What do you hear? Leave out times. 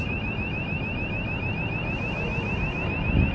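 Warning buzzer of an SMC TL55 solar lighting tower sounding a steady, rapidly pulsing high-pitched tone while the hydraulic mast lowers.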